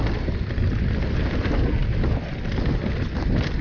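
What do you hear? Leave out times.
Wind rushing over a GoPro Hero 7's microphone as a Marin Alpine Trail Carbon 2 mountain bike descends dirt singletrack at speed.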